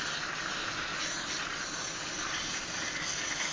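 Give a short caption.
High-pressure water jet from a Save Your Fur grooming nozzle hissing steadily into a dog's soaked coat, the spray splashing into a stainless steel tub as it blasts out loose winter undercoat.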